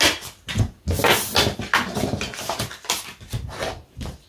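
Oracle cards being gathered up off a tabletop and stacked by hand: a quick irregular run of slides, slaps and taps of card on card and card on table. It stops about four seconds in.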